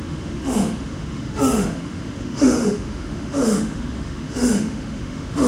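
A man breathing hard as he strains through a slow pull-up: a short, forceful breath out about once a second, each with a bit of voice that drops in pitch, over a steady low hum.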